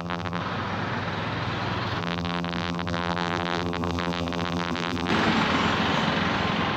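Road traffic driving past: cars, motorcycles and an auto-rickshaw, a steady mix of engine and tyre noise. It grows loudest a little past the middle as vehicles pass close, then eases off.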